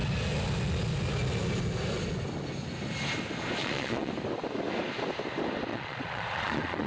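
Airbus A320's jet engines at take-off thrust as the airliner rolls, rotates and lifts off. A loud low rumble dominates the first couple of seconds, then thins into a steady hissing engine noise as it climbs away.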